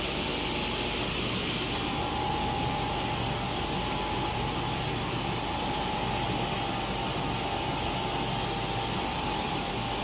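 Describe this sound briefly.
Polypropylene hollow corrugated sheet co-extrusion line running: a steady mechanical hiss and hum.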